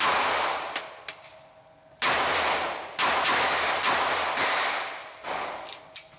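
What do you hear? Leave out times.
.380 ACP pistol firing Dutch-loaded hollow points, alternating 88-grain HTP and 90-grain XTP.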